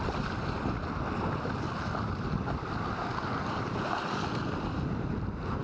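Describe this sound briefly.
Bow wave of a sailing yacht under way, water rushing and splashing steadily along the hull, with wind buffeting the microphone.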